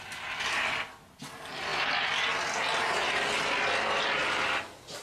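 Expanding foam being dispensed from a pressurised can in spurts of hissing: a short one of about a second, then a longer one of about three seconds, then another short one near the end.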